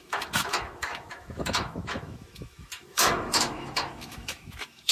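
A series of sharp metallic knocks and clunks on a pad-mounted transformer's steel compartment as the switch and the test-lead clips on the bushings are handled. The two loudest come about three seconds in and just before the end.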